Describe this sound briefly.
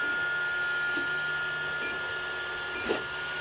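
FDM 3D printer printing.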